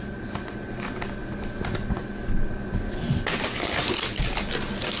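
A few soft clicks of trading cards being handled, then, from about three and a half seconds in, the dense crinkling of a foil trading-card pack wrapper being picked up and handled.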